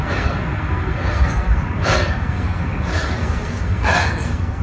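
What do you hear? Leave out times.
A person breathing hard.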